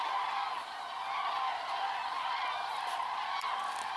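A large flock of common cranes calling in flight, a dense continuous chorus of many overlapping trumpeting calls. A single sharp click comes near the end.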